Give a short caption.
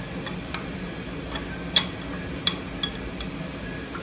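A handful of light, sharp metallic clicks and taps, spaced irregularly, from a hand tool and valve-train parts being handled on a Cummins 6.7L diesel cylinder head.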